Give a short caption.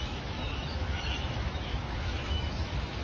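Outdoor background ambience.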